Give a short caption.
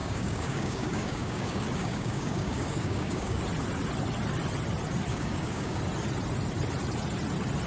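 Whitewater river rapids rushing over boulders: a steady, unbroken rush of water with a strong hiss.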